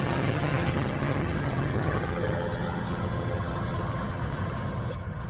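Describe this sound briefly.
Engine of a Plymouth switcher locomotive running with a steady low hum as it hauls a caboose past.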